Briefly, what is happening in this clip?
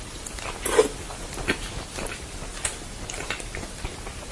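Close-miked chewing and biting of pressure-cooked, fall-off-the-bone chicken in tomato sauce: irregular chewing clicks and mouth sounds.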